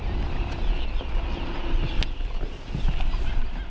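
Wind buffeting the microphone in a steady low rumble, with faint high chirps in the background and a single sharp click a little after two seconds in.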